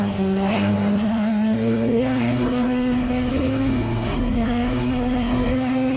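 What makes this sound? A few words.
race car engine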